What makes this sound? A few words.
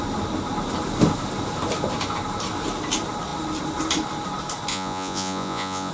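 handling clicks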